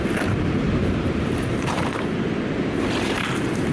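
Steady wind-and-surf noise on a pebble beach, with a few brief crunches and scrapes of beach stones being stepped on or handled, about half a second in, near two seconds and just after three seconds.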